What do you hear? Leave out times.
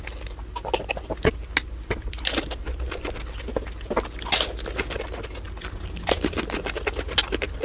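Close-miked chewing and mouth sounds of someone eating momo and fried chicken: irregular wet smacks and clicks, over a low steady hum.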